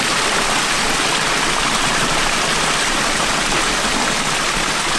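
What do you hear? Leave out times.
Shallow rocky forest creek running over stones and into pools: a steady, unchanging sound of flowing water.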